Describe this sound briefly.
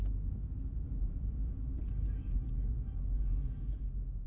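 A car driving slowly along a city street, heard from inside the cabin: a steady low rumble of engine and tyres, with scattered small clicks and rattles.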